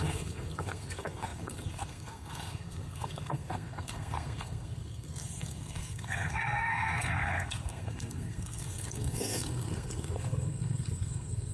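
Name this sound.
rooster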